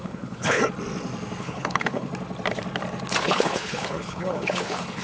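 Outboard motor running steadily at slow trolling speed, a constant low hum.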